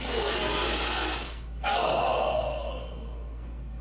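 A man taking a deep breath: a steady inhale of about a second and a half, then, after a brief pause, a long exhale that starts strong and fades away.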